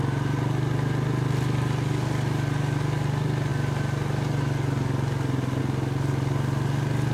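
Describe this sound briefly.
Quad (ATV) engine running steadily as it rides along a dirt trail, its pitch holding nearly constant with only small wavers and no hard revving.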